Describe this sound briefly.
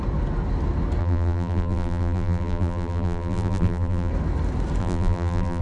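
Fishing boat's engine running steadily, a low, even drone with a few faint knocks on deck.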